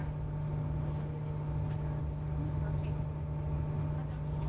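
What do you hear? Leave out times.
Steady rumble of a moving passenger train heard from inside the carriage, with a constant low hum over the noise of the running gear.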